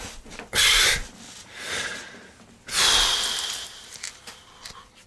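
A man blowing out a sharp, breathy exhale about a second in, then a longer sigh around three seconds, a speechless breath of amazement. A few faint clicks and rustles follow near the end.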